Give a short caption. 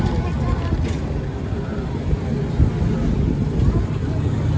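W-class electric tram running along street track.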